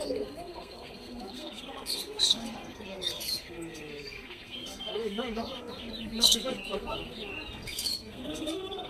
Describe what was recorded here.
Recording made at the weekly Sunday bird market which has been happening at this location since 1808. At the time of recording it was still known as 'Le Marché aux fleurs et aux oiseaux' until it was changed on the 7th June 2014 to 'Le Marché aux fleurs Reine Elizabeth II' after Queen Elizabeth's state visit.